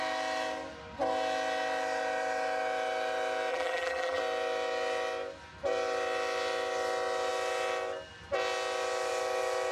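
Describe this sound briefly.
Air horn of an approaching BNSF GE Evolution-series diesel locomotive, a Nathan K5LA per the uploader, sounding a long run of chords over the low rumble of the lead units' engines.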